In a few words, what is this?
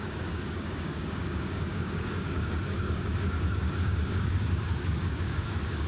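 diesel locomotive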